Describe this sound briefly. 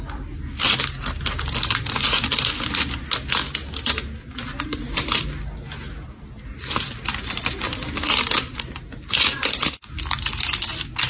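Small clear plastic bags and tiny plastic-film miniature snack packets crinkling and rustling as they are handled, in bursts with short pauses, with light clicks of small pieces.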